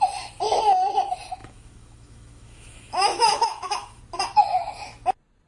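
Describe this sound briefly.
A baby laughing in two high-pitched bursts.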